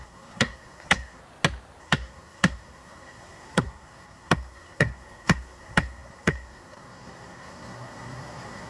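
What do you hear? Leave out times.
Wood being chopped with a hand blade.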